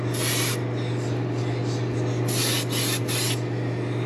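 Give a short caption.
Airbrush spraying pearl white paint in short, repeated bursts of hiss as it makes light passes over a lure blank through netting.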